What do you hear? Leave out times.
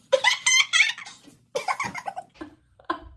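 A woman laughing.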